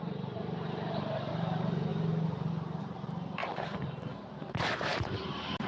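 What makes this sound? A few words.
vehicle engine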